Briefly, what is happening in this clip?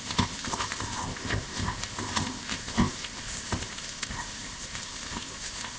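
Chopped onions sizzling steadily in oil in a small nonstick frying pan.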